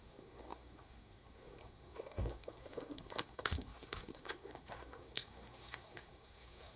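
Close-miked chewing of a crusty toasted-baguette French hot dog, with crisp crunches and small mouth clicks, loudest a little before the middle.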